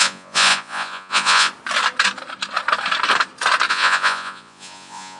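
A folding camp table being taken apart: the tabletop is lifted off its metal frame with a quick run of clatters, knocks and rattles for about four seconds, then it goes quieter.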